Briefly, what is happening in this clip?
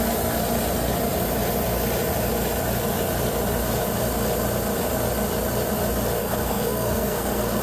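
Jet JWDS-2244OSC oscillating drum sander taking a little over 1/32 inch off the face of a 14-inch-wide slab: a loud steady hiss of abrasive on wood over the machine's running noise.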